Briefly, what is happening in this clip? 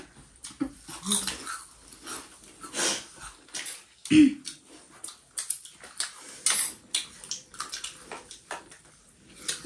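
Close-up eating sounds: crisp pani puri shells and chatpate being crunched and chewed, heard as many short, irregular crackles and clicks.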